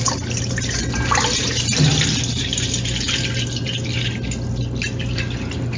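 Water poured from a plastic gallon jug into a stainless steel mixing bowl, the stream splashing steadily onto the metal bottom, louder at first and easing off later as the bowl fills.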